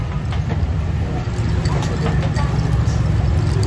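Street-side eatery ambience: a steady low traffic rumble under murmured chatter, with short clinks of spoons against drinking glasses.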